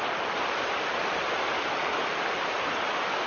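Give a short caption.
River water rushing over rapids: a steady rush of white water.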